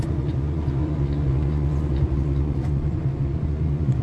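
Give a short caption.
Steady low drone of a Kenworth semi truck's diesel engine and road noise, heard inside the cab while cruising at highway speed.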